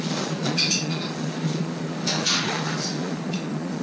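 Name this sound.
metal clinks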